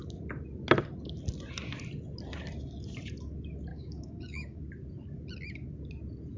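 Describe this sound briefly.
Water lapping and dripping around a kayak.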